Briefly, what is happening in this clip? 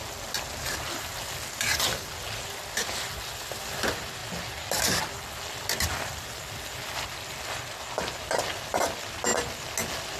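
Metal spatula scraping and clanking against a steel wok during stir-frying, over a steady sizzle.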